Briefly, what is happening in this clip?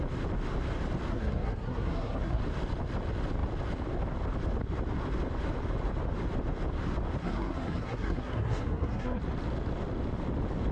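Honda Super Cub C125's 125 cc air-cooled single-cylinder engine and exhaust running steadily under way, with wind rushing over the microphone.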